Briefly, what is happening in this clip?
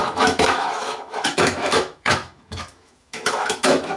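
Tech Deck fingerboard clacking on a hard countertop: many sharp irregular clicks and knocks as the tail pops and the board lands, with the light rattle of its tiny wheels rolling between them.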